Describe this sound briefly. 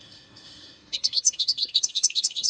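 European goldfinch singing.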